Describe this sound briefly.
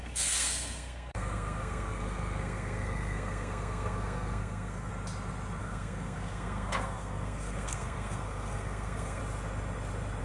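Heavy wrecker tow truck's diesel engine idling as it reverses.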